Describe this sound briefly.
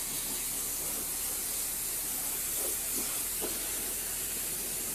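Pressure-washer spray hissing steadily as it blasts mud off an ATV.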